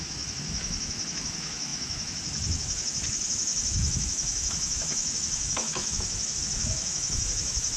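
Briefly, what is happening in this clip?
A steady, high-pitched insect drone, over low, irregular thuds from walking.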